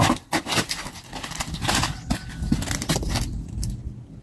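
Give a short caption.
Hoe blade chopping and scraping into dry soil, with clods breaking and crumbling as hands sift the dirt, in a run of short sharp strikes.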